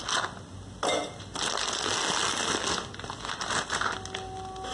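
Foil biscuit wrapper crinkling and rustling in a few bursts as a stack of digestive biscuits is pulled out of it, the loudest about a second in, then only quiet handling near the end.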